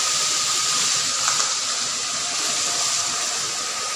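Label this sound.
fountain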